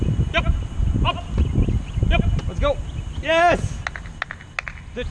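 Short, untranscribed shouted calls from people on a training field come about every half second, with a longer, louder shout about three and a half seconds in. A few sharp knocks follow, with wind rumbling on the microphone throughout.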